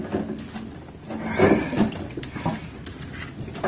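Irregular handling noises at a cast-iron radiator: a rag rubbing against the plug and pipe, with a few light knocks and clicks.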